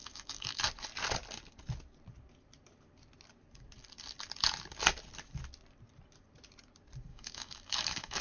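Trading-card pack wrappers crinkling and tearing as gloved hands open them, in three bouts of rustling.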